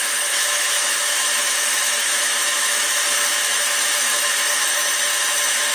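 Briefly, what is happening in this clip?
Precision Matthews PM-727M mill's spindle motor and belt drive running at high speed.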